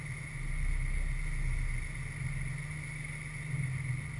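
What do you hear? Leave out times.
Wind buffeting the microphone of a camera, a low rumble that swells and fades unevenly, over a steady faint high-pitched whine. No distinct game sounds stand out.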